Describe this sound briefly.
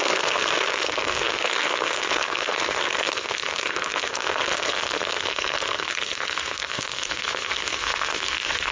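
Curry leaves frying in deep hot oil in a large iron kadai: a dense, steady crackling sizzle.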